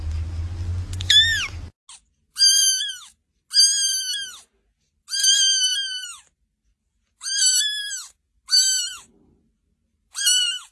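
Two young kittens mewing: one high-pitched mew from a grey tabby kitten, then six shrill mews in a row from a white kitten, each half a second to a second long with short pauses between.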